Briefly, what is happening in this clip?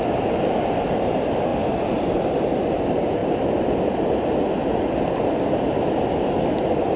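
Steady, muffled rushing of river water pouring over a weir and flowing past.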